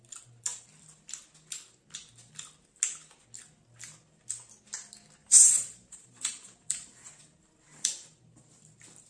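Close-miked eating sounds of a person eating rice and fish fry by hand: a steady run of wet chewing clicks and lip smacks, about two or three a second, loudest about five and a half seconds in as a fresh mouthful goes in.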